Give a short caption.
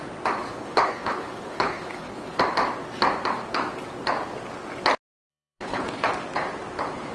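Chalk writing on a blackboard.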